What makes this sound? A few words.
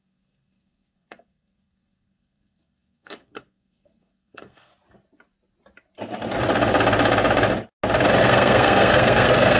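sewing machine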